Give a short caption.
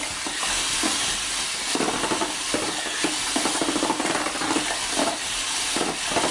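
Cordless drill spinning a mixing paddle through watered-down joint compound in a plastic bucket: a steady whir and wet churning with frequent irregular knocks. The compound is being mixed to a thin, pancake-batter consistency for rolling onto a ceiling.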